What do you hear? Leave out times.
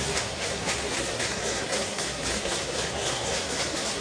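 Freight train cars rolling past close by, tank cars and covered hoppers: a loud, steady rumble of steel wheels on rail with repeated clicks as the wheels cross rail joints.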